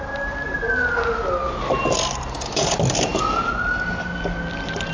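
A faint siren wailing in a slow cycle: one tone holds, falls, then rises and falls again. Small clicks and taps from handling a tape measure and pen on a plywood board, with a sharp tap about two and a half seconds in that is the loudest sound.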